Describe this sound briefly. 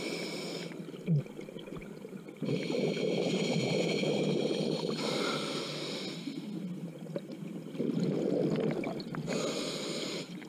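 Scuba diver breathing through a regulator underwater: a hissing inhale.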